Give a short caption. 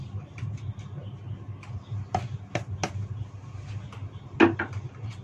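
A few sharp knocks and clicks of a wooden spatula against a wok as the stir-fry is finished.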